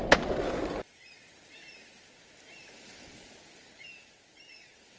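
Skateboard rolling, with a sharp clack about a third of a second in, cutting off suddenly after about a second. Then faint ambience with a few short high chirps.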